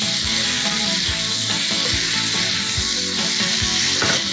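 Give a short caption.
Chopped celery, onion and garlic frying in oil with browned minced meat in a pot.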